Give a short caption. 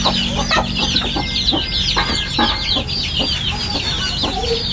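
Chickens in a yard: young chicks peeping in a constant high chatter of short falling calls, with short clucks scattered among them.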